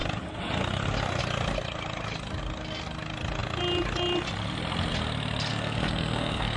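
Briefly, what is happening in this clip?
Steady engine rumble like heavy machinery idling and working.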